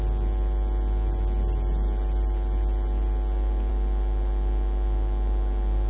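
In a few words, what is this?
hum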